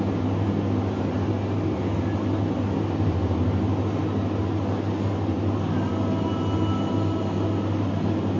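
A steady low mechanical hum and rumble, with a faint thin whine that comes in about five and a half seconds in and fades out about two seconds later.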